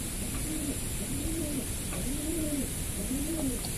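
A bird calling in the background: a soft, low hooting note that rises and falls in pitch, repeated about once a second.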